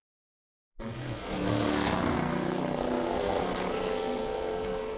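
Motorcycle engine running while riding, with wind rush over it, starting about a second in after silence; the level dips briefly about two seconds in, then holds steady.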